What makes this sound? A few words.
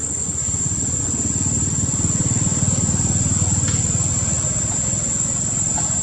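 insects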